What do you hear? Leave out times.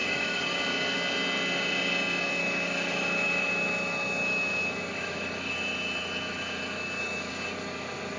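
RIGG44 CNC router spindle running at speed, its bit cutting a wooden block: a steady whine of several tones over the noise of chips being cut.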